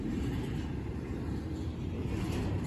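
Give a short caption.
CSX intermodal freight train of trailers and containers passing close by at speed: a steady, loud rumble of wheels on rail, with repeated clicks as the wheels cross rail joints.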